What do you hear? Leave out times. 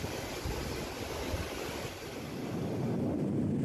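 Steady rushing of a waterfall heard from just above its drop, mixed with wind on the microphone.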